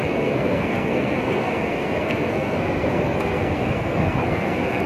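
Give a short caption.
Sea waves striking hard against shoreline rocks: a steady rush of surf.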